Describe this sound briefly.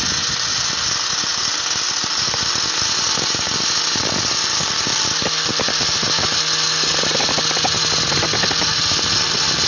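Angle grinder running at speed, fitted with a homemade adapter and drill chuck holding a small cylindrical grinding stone: a steady high-pitched whine.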